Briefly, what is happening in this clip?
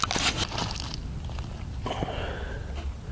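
Creek gravel crunching and clicking as loose stones are shifted.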